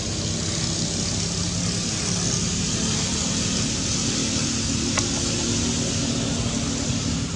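A motor vehicle passing, a steady rushing that swells through the middle and eases off near the end, with a faint low engine hum, over outdoor background noise; a single sharp click about five seconds in.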